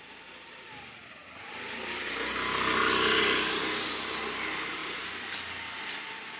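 Honda Activa 6G scooter's 110 cc single-cylinder engine riding past: it grows louder, peaks about two and a half seconds in, then fades as the scooter rides away.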